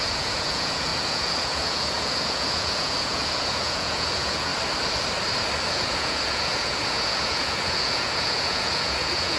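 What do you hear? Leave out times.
Water rushing steadily over shallow rapids and small cascades on sandstone rock shelves, with a steady high-pitched hiss above it.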